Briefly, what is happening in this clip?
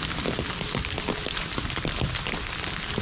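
Light rain falling on a puddled, leaf-covered path: a steady hiss with many irregular single drops plinking into the water and onto the leaves.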